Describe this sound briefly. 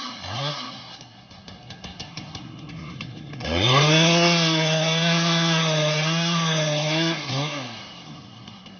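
Husqvarna 395XP two-stroke chainsaw switching between full throttle and idle as it cuts wood.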